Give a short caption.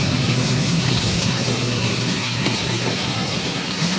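Flour-coated banana stem slices deep-frying in hot oil in a pan: a steady sizzle with small crackles.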